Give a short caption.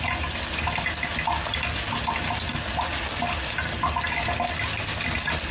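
Shaving brush working soap lather in the palm: many short, irregular wet squelches and small crackles as the bristles churn lather that has just been watered down from a dry paste.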